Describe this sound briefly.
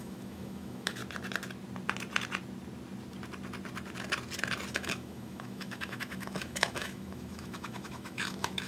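A thin metal pick scraping pressed eyeshadow out of the pans of a plastic palette, in irregular runs of dry scratches as the powder crumbles.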